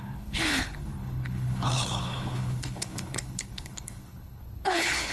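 A quick run of about ten light clicks, a finger tapping on a wristwatch, after two short breathy rushes of noise. A voice starts near the end.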